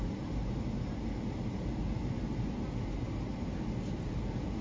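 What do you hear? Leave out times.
Steady cabin noise of a Boeing 757-200 in flight, heard from a window seat over the wing: a continuous low rumble of the jet engines and rushing air, with a fainter hiss above it.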